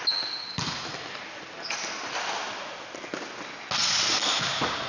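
A volleyball being hit and bouncing in a sports hall: sharp smacks that echo in the room, the loudest about four seconds in. There is a brief high squeak near the start.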